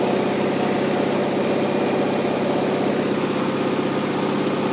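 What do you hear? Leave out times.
Cockpit noise inside a T-6 Texan: the Pratt & Whitney R-1340 Wasp nine-cylinder radial engine and propeller running steadily, with rushing air over the canopy. The level and pitch ease down slightly over the stretch.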